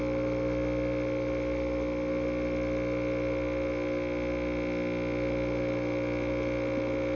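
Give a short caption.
Breville Barista Touch espresso machine's vibratory pump humming as it pulls an espresso shot.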